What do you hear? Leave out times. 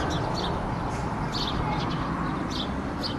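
Sparrows chirping.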